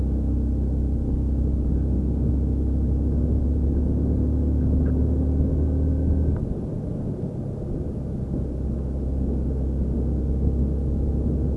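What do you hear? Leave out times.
Hero XPulse 200 motorcycle's single-cylinder engine running steadily as it climbs a mountain road.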